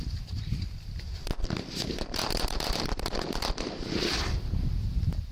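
A packet of Murga Chhap bijli crackers (small paper-wrapped Indian firecrackers) going off: the fuse sparks first, then about a second in comes a rapid run of many sharp bangs lasting two to three seconds, ending in a fading fizz.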